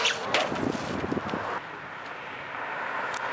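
Radio-controlled truck on a high jump: a rush of noise, a sharp knock about half a second in and a few low thuds as it comes down, then a car passing on a road near the end.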